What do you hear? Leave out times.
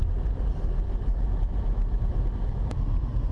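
Cabin noise of a 2006 Suzuki Grand Vitara being driven: a steady low rumble of engine and tyres on the road.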